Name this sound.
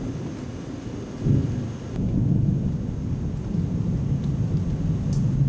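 thunder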